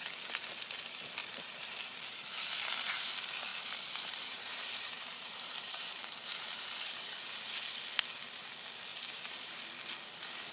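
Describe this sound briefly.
Sliced red onion sizzling in oil in a cast iron skillet over a campfire.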